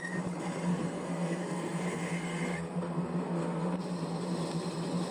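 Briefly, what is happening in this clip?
Metal lathe running steadily while a tool cuts A-type V-belt grooves into a steel pulley: a constant machine hum with the noise of the cut.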